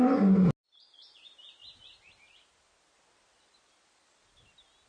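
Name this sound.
tiger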